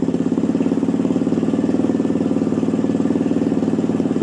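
Suzuki Thunder 125 single-cylinder four-stroke engine, bored up with a 62 mm Satria FU piston, running steadily with an even, rapid pulse.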